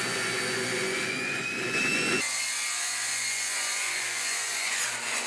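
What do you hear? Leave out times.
Table saw running and ripping lengthwise through a thick-walled 6-inch PVC pipe: a steady, dense cutting noise with a thin whine that rises slightly in pitch.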